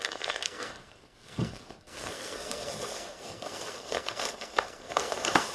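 Crinkly plastic snack bag crackling as it is handled and put down. A soft knock comes about one and a half seconds in, then faint rustling of packaging as the next bag is picked out.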